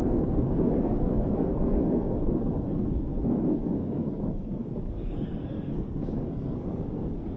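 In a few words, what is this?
wind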